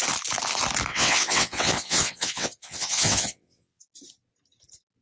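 Foil wrapper of a Pokémon trading-card booster pack being torn open and crinkled by hand: a dense run of tearing and crackling that stops about three and a half seconds in.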